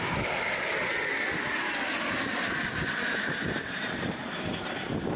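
A formation of four jet aircraft passing low overhead: a steady jet rush with a whine that sinks slightly in pitch and fades about halfway through. Wind buffets the microphone.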